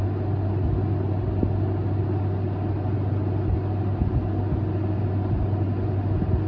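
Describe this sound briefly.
Perfect Aire window air conditioner running steadily: a deep hum with fan air noise over it.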